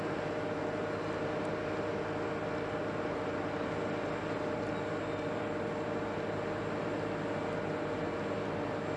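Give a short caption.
Steady engine drone with a constant low hum.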